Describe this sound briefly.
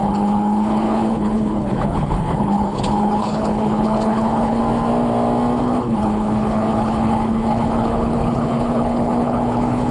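Rally car's engine at sustained high revs, heard from inside the cabin.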